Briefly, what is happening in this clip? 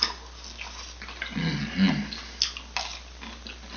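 Close-miked eating sounds: a person biting and chewing sauce-coated crab meat, with small wet smacking clicks.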